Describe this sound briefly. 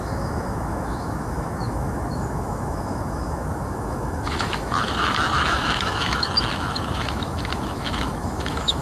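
Steady outdoor background hiss at the riverbank.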